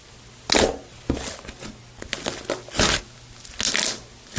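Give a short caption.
Purple slime squeezed and pressed by hand, giving sharp pops and crackles at irregular intervals, now singly, now several in quick succession.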